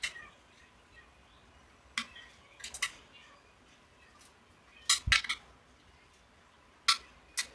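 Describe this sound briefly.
Metal hand tools clinking and tapping against the metal case and parts of a Hyundai Starex automatic transmission during assembly.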